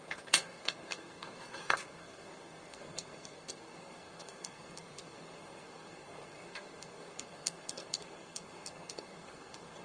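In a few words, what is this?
handling clicks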